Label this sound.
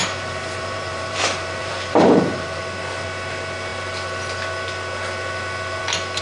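metal tools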